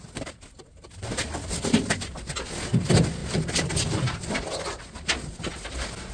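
Handling noise from the cut-off steel roof of a 1953 Chevy truck cab as it is carried and set against the cab: after a quiet start, a run of light knocks, clicks and scrapes of sheet metal.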